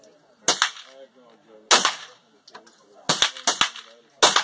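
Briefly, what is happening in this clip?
A string of about a dozen sharp gunshots at irregular intervals, some in quick pairs, from a Beretta Storm 9mm carbine being fired at a range.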